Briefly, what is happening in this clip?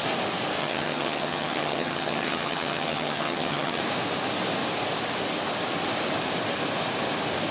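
Small waterfall cascading over a rock ledge into a pool: a steady rush of falling and splashing water that does not change.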